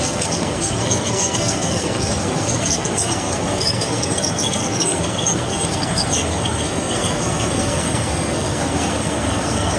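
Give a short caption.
OO gauge model train running on the layout: a steady motor hum with a few light clicks.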